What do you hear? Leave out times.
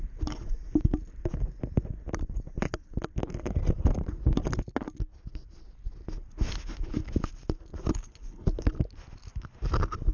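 Handling noise from fingers gripping and rubbing a hat-mounted action camera right at its microphone, freeing fishing line snagged on it: a dense, irregular run of knocks, scrapes and rustles with heavy low thumps.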